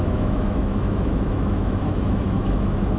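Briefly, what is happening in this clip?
Steady road noise of a car cruising on an expressway.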